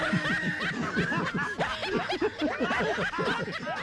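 Canned laughter: a crowd of people laughing and chuckling at once, starting abruptly.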